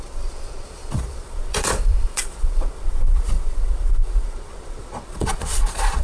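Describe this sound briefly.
Handling sounds at a desk: small cut wooden pieces clicking and tapping against each other and on the wooden tabletop, as scattered single taps.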